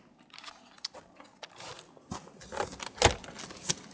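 Scattered small clicks and rattles, then a sharp knock about three seconds in and another just before the end, as the latch and handle of a shed's double door are worked open.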